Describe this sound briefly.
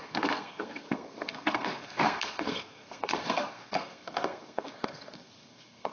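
A Dog Casino treat puzzle toy clattering as a puppy works at it.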